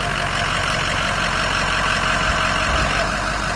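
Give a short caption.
Diesel engine running steadily.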